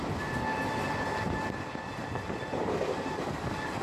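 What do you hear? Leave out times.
ICF passenger coach running at speed: a steady rumble of wheels on rail with clickety-clack over the rail joints and wind noise from the open doorway.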